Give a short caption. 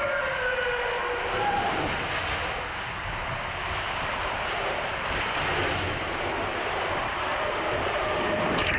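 Water rushing and a rider sliding at speed down an enclosed water slide tube, a loud steady rush heard up close.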